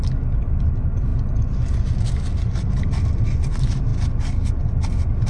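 Steady low hum of a car engine idling, heard from inside the cabin, with small wet clicks of chewing and finger-licking on top.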